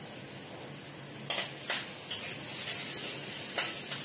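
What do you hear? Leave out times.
Metal spatula stirring in a wok over a gas flame, scraping and clinking against the pan in irregular strokes over a steady sizzle of frying.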